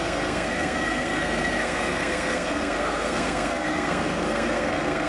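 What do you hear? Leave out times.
Eurocopter UH-72A Lakota helicopter in a low hover, its main rotor beating steadily under the high whine of its twin turboshaft engines.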